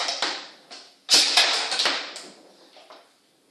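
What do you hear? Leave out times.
Table football game.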